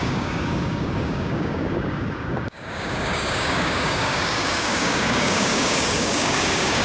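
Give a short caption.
Twin-engine jet airliners passing low overhead as they come in to land. The jet engines run with a loud roar and whine, and the whine falls in pitch as the first aircraft passes.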